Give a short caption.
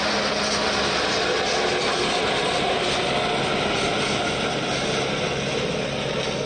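Escorts tandem road roller's engine running steadily: a low hum under a rough, noisy wash.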